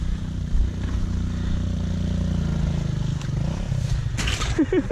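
Trail motorcycle engine running steadily as the bike struggles up a muddy slope on standard road-pattern tyres with too little grip. A short vocal outburst near the end.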